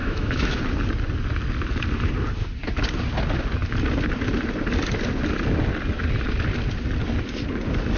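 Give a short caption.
Mountain bike ridden fast down a dirt trail: wind buffeting the bike-mounted camera's microphone with a steady low rumble from the tyres on the dirt.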